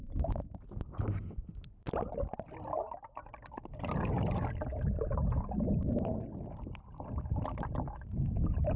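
Muffled gurgling and sloshing of seawater heard from below the surface, with scattered knocks.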